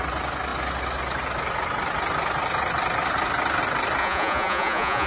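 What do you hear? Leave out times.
Scania P230 skip-loader truck's nine-litre five-cylinder diesel engine idling steadily.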